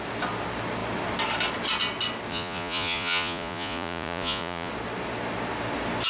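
Light metal clinks and knocks as a chrome moped front fender is handled and worked into place over the front wheel: a quick run of them about one and a half to three and a half seconds in, then two single knocks later. A steady fan hum underneath.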